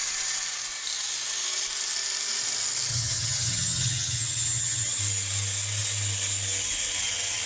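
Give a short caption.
Electric angle grinder grinding the edge of a rusty steel meat cleaver blade: a steady hiss of the abrasive disc on steel over the motor's hum, which swells and dips as the pressure on the blade changes.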